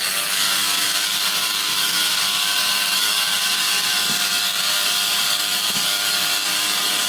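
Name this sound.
toy motor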